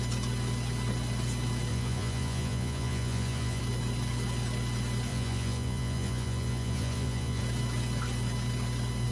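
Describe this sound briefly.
Steady low electrical hum with faint high, steady tones above it, unchanging throughout.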